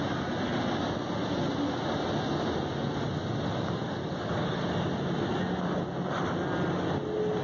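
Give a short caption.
Steady rumbling road noise of a car driving slowly along a country road.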